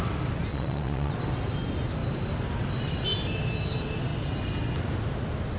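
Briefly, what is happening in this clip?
Onboard sound of a motorbike riding through dense city traffic: a steady low rumble of wind on the microphone, engine and road noise, mixed with surrounding motorbikes and cars.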